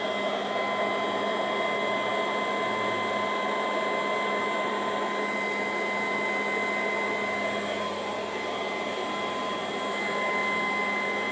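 Sun Joe SBJ601E 10-amp electric leaf blower running at its low (stage 1) speed: a steady motor whine over the rush of air from the tube.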